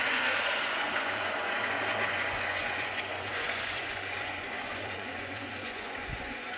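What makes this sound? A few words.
sizzling pan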